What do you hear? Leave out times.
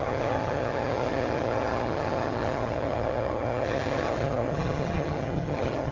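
Suzuki Street Magic scooter's engine running while riding, heard from on the bike.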